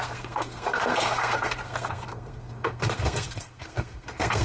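Hard plastic clatter as a plastic sump pit lid is lowered over a PVC pipe and fitted onto the crock's base ring: a scraping rustle about a second in, then several sharp knocks and clicks.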